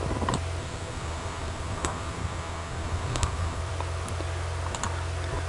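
A handful of sharp computer mouse clicks, spaced a second or so apart, over a steady low hum.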